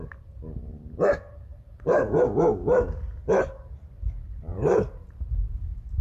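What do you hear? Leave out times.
A dog barking repeatedly.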